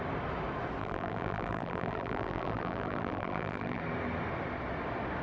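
Slime Streak roller coaster train climbing its lift hill, with a steady mechanical rattle and rumble that does not let up.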